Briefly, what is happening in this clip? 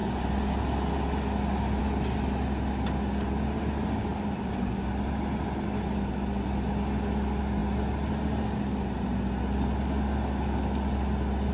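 Front-loading garbage truck running steadily, its diesel engine rumbling with a constant hum.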